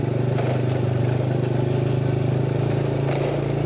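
Small motorcycle engine running at a steady, even pitch while being ridden.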